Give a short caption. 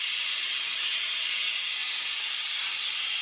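Vacuum brake bleeder hissing steadily as it sucks brake fluid out through the rear brake caliper's bleed nipple.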